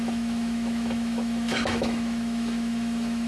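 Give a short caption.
A steady electrical hum.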